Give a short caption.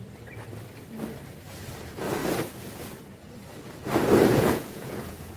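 Fresh indigofera leaves and stems rustling as they are shaken out of a woven plastic sack onto a bamboo tray, in several uneven bursts.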